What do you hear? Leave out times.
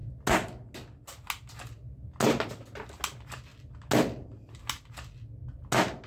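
Spring-powered toy pellet pistol being cocked and fired again and again.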